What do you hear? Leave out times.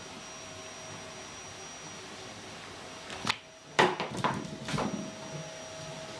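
Vacuum cleaner running steadily, with a constant whine over its hum.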